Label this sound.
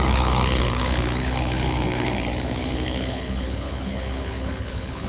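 vehicle engine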